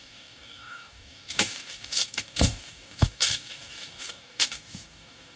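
Irregular close handling sounds: light rustles and clicks starting about a second in, with two sharper knocks near the middle.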